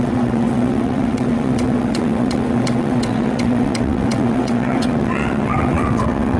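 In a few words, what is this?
relay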